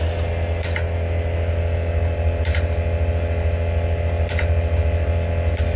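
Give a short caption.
Near-quiet room tone with a steady low hum and about ten faint, short clicks scattered at irregular intervals.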